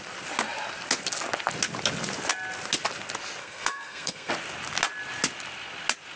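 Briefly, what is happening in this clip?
A long-handled pick striking into red clay soil, shaping a drainage ditch by hand.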